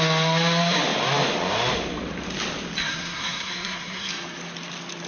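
Chainsaw running at full throttle, then its revs drop and waver about a second in as it is let off, settling to a quieter run. A few sharp knocks come later on.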